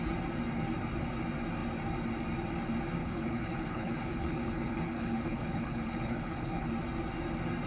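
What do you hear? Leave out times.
Steady mechanical hum of a restaurant dining room.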